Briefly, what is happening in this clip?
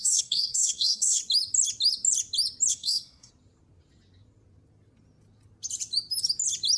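Cinereous tit (gelatik batu) singing: four bursts of quickly repeated high notes, with short pauses between them.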